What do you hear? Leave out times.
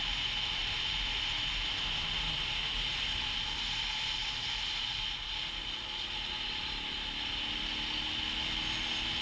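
Dual-sport motorcycle riding at a steady cruise, the engine running under a constant rush of wind and road noise on a GoPro microphone. The engine note rises a little a couple of times.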